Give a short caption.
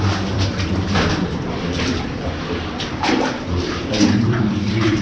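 Wellington boots wading through shallow water on a flooded mine tunnel floor: irregular splashing and sloshing steps. Low, indistinct voices run underneath.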